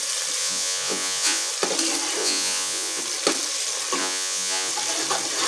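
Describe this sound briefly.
Sliced onions with ginger-garlic paste sizzling in hot ghee in an aluminium pot, a steel ladle stirring and scraping against the pot's sides.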